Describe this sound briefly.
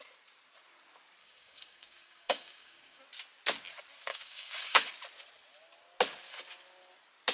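Chopping with a blade, as when cutting into a palm stem to get at the bud.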